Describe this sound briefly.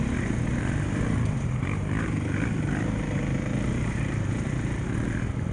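KTM 450 single-cylinder four-stroke dirt bike engine running at trail pace from the camera bike.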